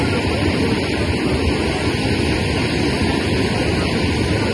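Steady rushing noise of a flood-swollen, muddy river flowing past, mixed with wind.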